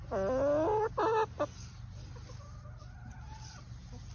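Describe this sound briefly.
Backyard hens calling.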